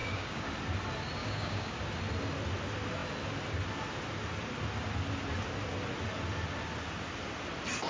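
Steady background noise: an even hiss with a low hum underneath.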